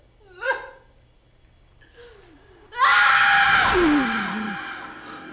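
A woman gasps and sobs in short breaths, then lets out a loud anguished scream about two and a half seconds in, lasting nearly two seconds and sliding down in pitch into a wail as it fades.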